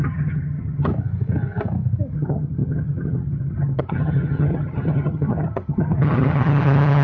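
Rally car engine revving hard as the car pulls away, its note choppy and uneven with many sharp clicks and pops. About six seconds in it switches abruptly to a louder car coming at full throttle, a steady engine note under a dense rush of tyre and gravel noise.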